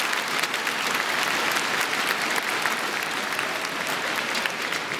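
Arena crowd applauding a finished rally with dense, steady clapping that eases slightly near the end.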